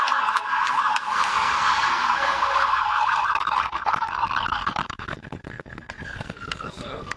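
Police car siren in a fast warbling yelp, which changes about four and a half seconds in to a single slow wail that falls in pitch as it winds down.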